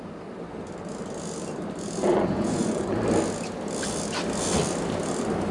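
Big-game lever-drag reel, an 80-wide Shimano Tiagra two-speed, rattling and clicking under the load of a large tuna on the line. The sound grows louder about one and a half seconds in, with short bursts of clicks roughly twice a second.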